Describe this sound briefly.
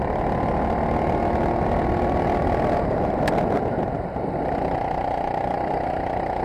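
Honda-engined go-kart running hard, heard from on board; its engine note rises and falls through the corners.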